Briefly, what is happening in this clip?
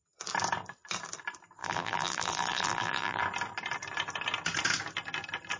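Small balls rolling and clattering down wooden marble-run tracks: a dense, uneven rattle of balls knocking against the wood and each other.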